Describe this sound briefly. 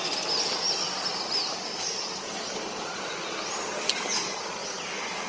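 Outdoor forest ambience: thin high bird whistles and calls over a steady high hiss of insects, with a few sharp clicks.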